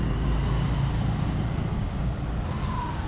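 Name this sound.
street traffic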